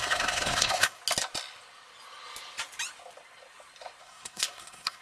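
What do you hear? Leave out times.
A thin metal strip being cut by hand.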